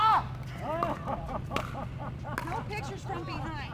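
Pickleball paddles striking a plastic ball: three sharp pocks a little under a second apart, as in a rally. Voices talk over them.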